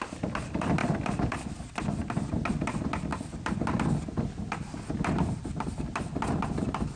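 Writing by hand, heard as an irregular run of short, sharp strokes and taps, several a second.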